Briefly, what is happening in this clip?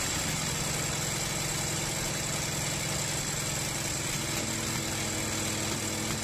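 Antonov An-2's Shvetsov ASh-62 nine-cylinder radial engine on a test stand, running steadily just after a cold start.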